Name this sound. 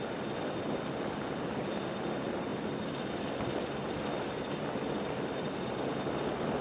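helicopter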